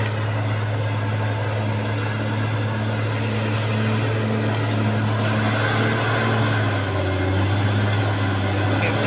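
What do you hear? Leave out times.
Caterpillar D6R XL bulldozer's diesel engine running steadily under load as it pushes earth.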